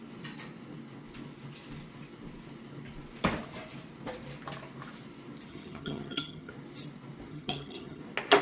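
Metal utensils clinking and clattering while a bottle opener is fetched and worked on the crown cap of a glass beer bottle. Scattered sharp clicks, with the loudest cluster of clinks near the end.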